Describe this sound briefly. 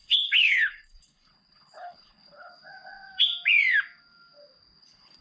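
Female red-whiskered bulbul calling.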